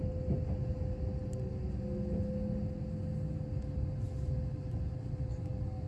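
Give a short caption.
Kintetsu limited express train heard from inside the carriage while running: a steady rumble of wheels on rail under a steady electric motor whine and hum.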